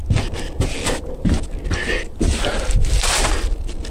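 Plastic sample bags rustling and crinkling as rock samples are handled, with a couple of soft knocks about a second and a half and two and a half seconds in.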